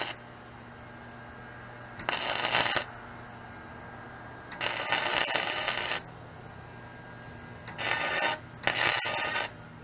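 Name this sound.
welder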